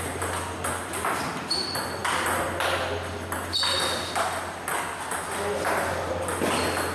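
Table tennis rally: the ball clicks sharply off the rubber bats and the table in quick, fairly regular alternation, about two hits a second. A couple of brief high squeaks come through between hits.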